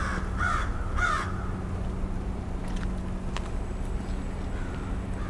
Montreal: Concordia University, Loyola (crows) - Concordia University, Loyola (crows)
equipment used: Microtrack II
Squawk!
QC, Canada